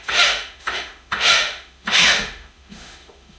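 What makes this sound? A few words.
power drill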